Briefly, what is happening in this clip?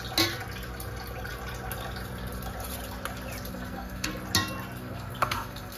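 A steel ladle clinking against an aluminium cooking pot and serving bowls as cooked rice and chicken are layered in for dum biryani: about ten sharp knocks at irregular intervals, over a steady low hum.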